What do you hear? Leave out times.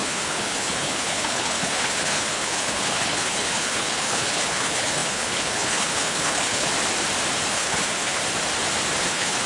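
A large waterfall, white water pouring down rock cascades, heard as a steady loud rushing.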